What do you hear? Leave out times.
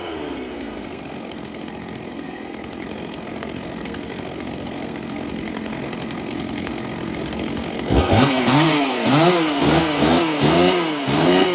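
Husqvarna 61 chainsaw's two-stroke engine idling.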